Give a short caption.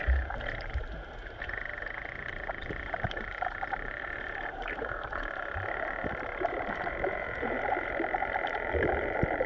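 Muffled underwater noise picked up by a submerged camera: water rushing and bubbling continuously.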